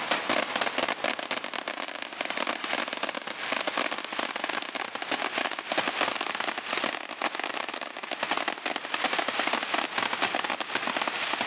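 Aerial fireworks bursting overhead with a dense, rapid crackle of many pops. Near the end the pops thin out into a fading hiss.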